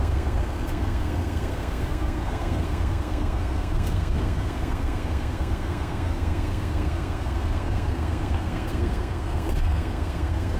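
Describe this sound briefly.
Interior running noise of a MAN Lion's City articulated city bus with a biogas engine, heard from the front of the cabin: a steady low rumble of engine and road.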